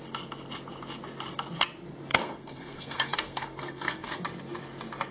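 An old metal coin-operated electricity meter being handled and opened on a wooden bench: its case scrapes and slides on the wood, with a busy run of small clicks and knocks. A few sharper knocks stand out about one and a half seconds in and near the end.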